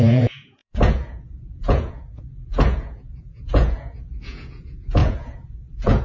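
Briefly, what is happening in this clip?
A cow calls briefly.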